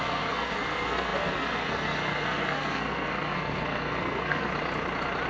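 Fire engine running steadily at idle.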